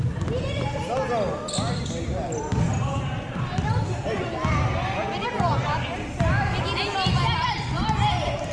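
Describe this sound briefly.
Basketball being dribbled and bouncing on a gym's hardwood court, with voices calling out across the hall.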